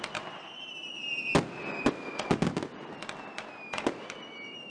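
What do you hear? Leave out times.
Fireworks display: a rapid, irregular series of sharp bangs from bursting shells over a steady crackling rumble.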